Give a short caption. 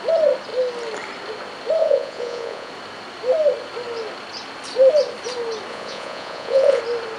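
A dove cooing.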